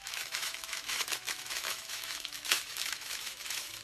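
Clear plastic bag crinkling as it is handled and opened, in a string of irregular crackles, the sharpest about two and a half seconds in.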